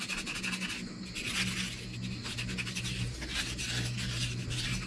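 Fine 600-grit sandpaper rubbed by hand inside the bowl of a cherry wood spoon, in repeated soft swishing strokes, over a faint steady low hum.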